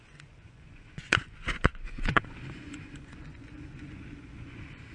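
Handling noise of someone climbing out of a fabric ice-fishing shelter onto snow: a quick cluster of sharp knocks and rustles about one and a half seconds in, then a steady low rumble.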